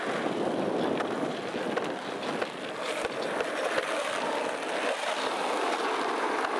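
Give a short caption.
Skateboard wheels rolling over rough asphalt.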